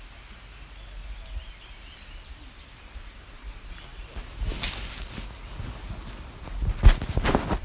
Soundscapes > Nature
Forest Ambience, Chiang Mai, Thailand (March 7, 2019)
This is a field recording of a forest in Chiang Mai, Thailand, captured on March 7, 2019. You can hear the natural soundscape, including birds, insects, and distant rustling leaves.
ambience, birds, Chiang, field, forest, insects, jungle, Mai, nature, recording, Thailand, tropical